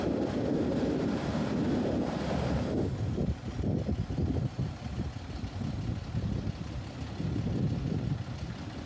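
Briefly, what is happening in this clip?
Diesel engine of an International garbage truck with a Heil Durapack 5000 rear-loader body running at low speed, with wind buffeting the microphone.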